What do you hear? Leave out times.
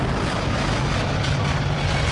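Airbus A340-600's four jet engines at takeoff power, a steady rushing roar with a faint whine that slides slowly down in pitch.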